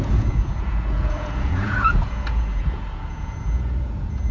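Car engine and body rumbling inside the cabin as the car is driven off a road divider over a stone, with one sharp knock about two seconds in as it goes over.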